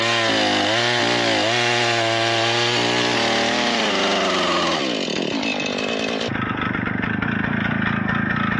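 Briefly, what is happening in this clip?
Husqvarna gas chainsaw cutting through a large log, its engine pitch dipping and rising again and again as the chain bites and the saw works under load.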